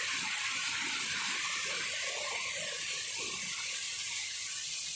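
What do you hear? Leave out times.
Heavy tropical downpour: rain hissing steadily, with water streaming off the roof edge onto the walkway.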